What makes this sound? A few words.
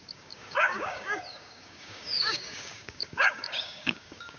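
dog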